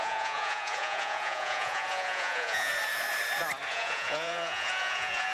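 Stadium crowd cheering and applauding a successful long-range rugby drop goal, with voices shouting over the noise. About two and a half seconds in, a shrill steady tone sounds for about a second.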